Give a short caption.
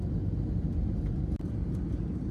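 Steady low rumble inside an airliner cabin during final approach: engine and airflow noise coming through the fuselage, holding even with no sudden changes.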